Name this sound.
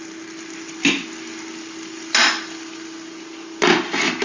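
pan lid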